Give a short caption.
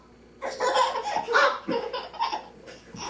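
High-pitched laughter in quick repeated bursts.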